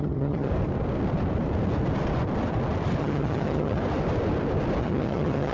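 Strong wind buffeting the microphone, a loud, steady rumble.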